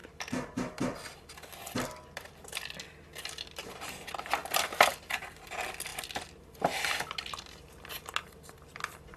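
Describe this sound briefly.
Plastic seasoning sachets and the foil lid of an instant cup noodle being handled and crinkled in short, scattered bursts.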